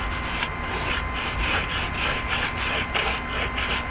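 Paintbrush being wiped off on paper, a rhythmic rubbing of about three to four strokes a second.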